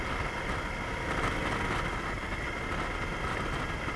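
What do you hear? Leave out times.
Yamaha DragStar Classic's V-twin engine running steadily while the motorcycle cruises along a road, mixed with a constant rush of wind and road noise.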